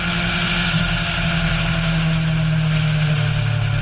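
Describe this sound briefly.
Kawasaki Versys 1000's inline-four engine running under way at a steady cruise, its note rising and falling gently with the throttle, over steady wind and road noise.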